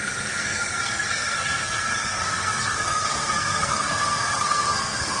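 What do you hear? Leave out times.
Steady drone of a distant engine, several tones gliding slowly down in pitch, over a low rumble.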